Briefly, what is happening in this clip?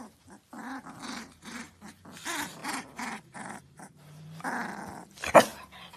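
Huskies.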